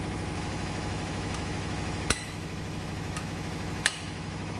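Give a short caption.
About a dozen sharp metal-on-metal strikes from a hammer hitting a wrench bar to loosen the crankshaft damper pulley bolts on a Cummins KT1150 engine.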